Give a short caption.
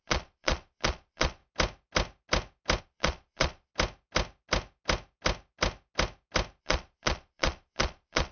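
A car door shutting with a solid thunk.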